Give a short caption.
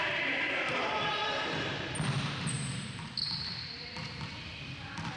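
Indistinct voices echoing around a large sports hall, with repeated ball bounces and knocks on the hard floor.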